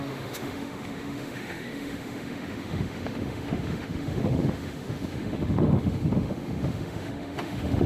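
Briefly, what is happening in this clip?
Razor MX650 electric dirt bike under way.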